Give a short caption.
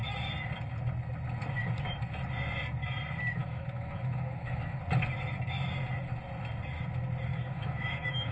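Jeep engine running steadily under load as it crawls up a rocky trail, with occasional knocks and clatter from the rocks underneath.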